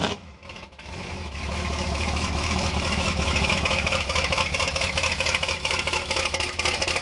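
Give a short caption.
Ford F100's NASCAR V8 running through a freshly built dual exhaust with Widow Maker 10 mufflers and an X-pipe, just after being started.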